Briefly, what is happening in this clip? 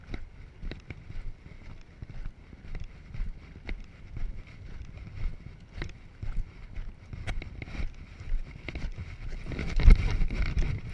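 Footsteps at a steady walking pace on gravel and concrete.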